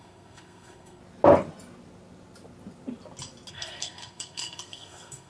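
One sharp knock on the table about a second in, then a scatter of light clicks and clinks from tableware and a small plastic container being handled.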